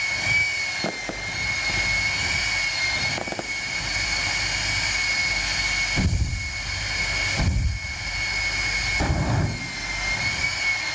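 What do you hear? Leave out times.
Jet engine of a jet-powered semi truck spooling up.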